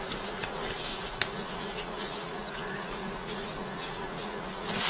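Steady electrical hum and hiss with a faint buzz, with a few faint clicks and a brief rustle near the end.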